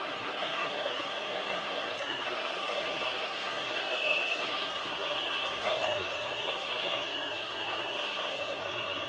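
CNC keyseating machine running as it slots the splined bore of a steel hub: a steady mechanical hum with several held whining tones and a hiss of machine noise, with a brief higher whine about three and a half seconds in.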